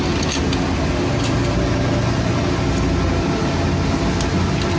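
Steady low machine hum, like a shop fan or air conditioner, with a few faint clicks of small steel washers and nuts being handled and fitted onto fuel-tank flange studs.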